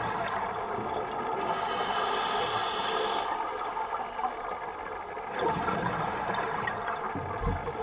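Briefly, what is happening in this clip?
Scuba diver breathing through a regulator underwater: a hiss on each in-breath and a rushing, gurgling stream of exhaled bubbles.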